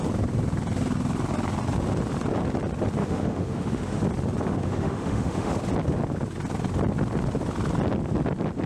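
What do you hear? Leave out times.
Sikorsky CH-53E Super Stallion heavy-lift helicopter hovering low overhead, a steady, loud din of rotor and engines. Its rotor downwash batters the microphone with heavy wind noise.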